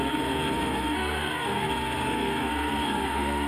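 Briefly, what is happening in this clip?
Electric motors and propellers of a multirotor drone, heard through its own onboard camera: a steady, loud whine whose pitch wavers gently up and down as the motors adjust thrust.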